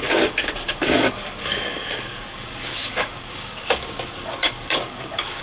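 Light handling noises on wood: soft rubbing with scattered small clicks and knocks as an LED strip is pressed along a pine frame's edge and handled with spring clamps.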